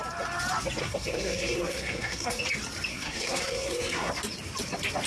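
Caged quail calling: scattered short chirps, with two long, level calls in the first few seconds.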